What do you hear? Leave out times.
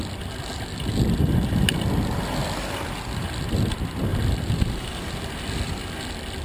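Wind buffeting the microphone of a handlebar-mounted camera on a moving bicycle, gusting unevenly, with tyre and road noise underneath.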